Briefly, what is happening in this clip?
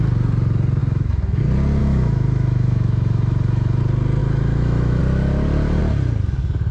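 Bajaj Dominar 400's single-cylinder engine running under load on a steep climb at low speed. Its note falls and rises again several times.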